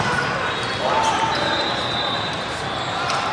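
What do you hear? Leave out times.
Indoor volleyball game sounds in a large hall: a hubbub of players' and spectators' voices, shoes squeaking on the court, and the ball being struck and bouncing a few times.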